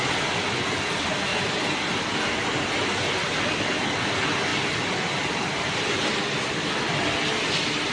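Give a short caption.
Steady loud machinery noise from a running soya protein extrusion line: motors, fans and conveyors, with a few faint steady whines running through it.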